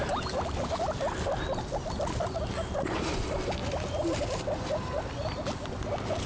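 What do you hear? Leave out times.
Guinea pigs squeaking.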